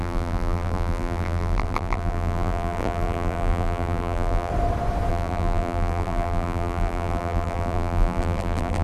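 Light plastic clicks from a spice shaker and a small plastic spice container being handled as seasoning is poured, three close together about one and a half seconds in and a few more near the end, over a steady low outdoor rumble.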